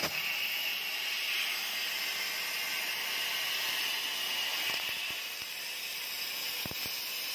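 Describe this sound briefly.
Fiber laser cutting head cutting thick metal plate: a loud, steady hiss of the assist-gas jet and the cut, with a few sharp clicks.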